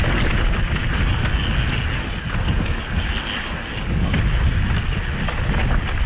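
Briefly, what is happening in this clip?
Wind buffeting the bike-mounted action camera's microphone as a downhill mountain bike runs down a dirt singletrack, tyres rolling and the bike rattling over bumps with many small knocks.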